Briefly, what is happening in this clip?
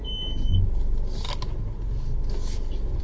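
Car engine running and rumbling as heard from inside the cabin while the car is being parked.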